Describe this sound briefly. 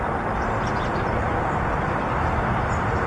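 A steady outdoor rumble, like distant traffic, with faint short high-pitched bird calls scattered through it.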